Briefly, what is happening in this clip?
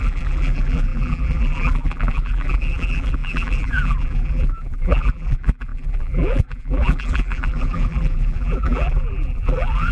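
RC car heard from a camera mounted on it: the motor whines up and down in pitch with the throttle, with several quick rising sweeps, over a heavy rumble of tyres and vibration on the pavement.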